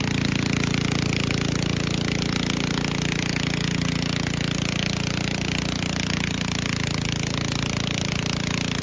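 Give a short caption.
Garden tractor engine running at a steady speed, with an even, rapid low beat and no revving.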